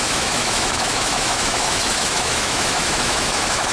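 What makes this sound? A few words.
pen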